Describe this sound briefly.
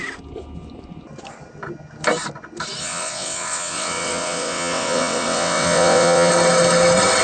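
Ridgid cordless drill boring into the laser cabinet's sheet metal: after a brief whirr and a sharp click.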